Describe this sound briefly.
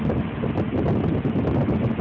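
Heavy engine running steadily, a loud rough rumble with a constant hum, heard from inside a vehicle cab.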